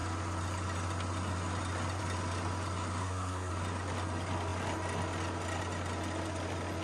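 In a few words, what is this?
tractor engine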